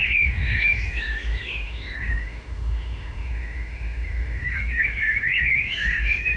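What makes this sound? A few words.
songbird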